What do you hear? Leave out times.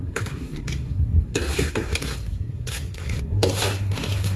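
Metal ladle scraping and clinking in a metal wok as cooked clams and okra are scooped out, the clam shells clattering onto a glass plate in many short, irregular clicks.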